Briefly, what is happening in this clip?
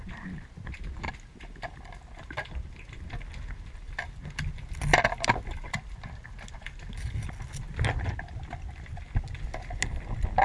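Muffled underwater water noise picked up by a camera in its housing: a low rushing and gurgling wash, with many short clicks and knocks scattered through it.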